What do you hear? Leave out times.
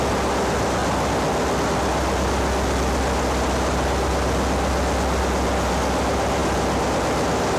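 Ship's engine-room machinery running: a loud, steady mechanical drone with a deep low hum and a few steady tones.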